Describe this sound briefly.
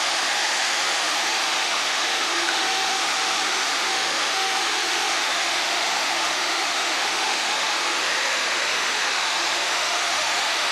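Cabin noise of a single-engine Cessna in flight: its piston engine and propeller running steadily at climb power, a constant drone of several steady tones over a broad hiss of airflow.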